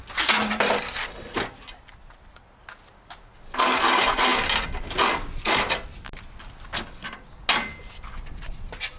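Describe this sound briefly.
Metal folding wheelchair ramp clattering and scraping as it is set down from a van's side door onto concrete and unfolded, in several loud spells of rattling and scraping.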